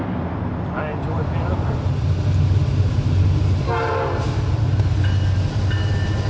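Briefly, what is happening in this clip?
Diesel freight train passing: Norfolk Southern locomotives hauling double-stack container cars, a steady low rumble throughout.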